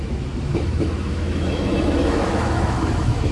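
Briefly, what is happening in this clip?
An Alstom Coradia LINT 41 diesel multiple unit passing over the level crossing.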